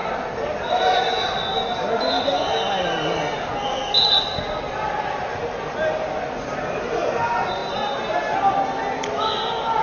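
Busy wrestling-tournament hall: many voices shouting and talking across a large, echoing room, cut by several short, high whistle blasts from referees and an occasional thud.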